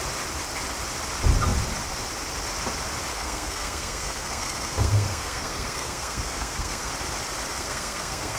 Dainakacho, Higashiomi, Shiga Prefecture, Japan - Notogawa Suisha
Sounds of Notogawa Suisha (waterwheel), an old waterwheel in the Japanese countryside. The site includes a small park, historical information, and a boat rental facility. Recorded with a Sony M10 recorder and builtin mics on August 13, 2014.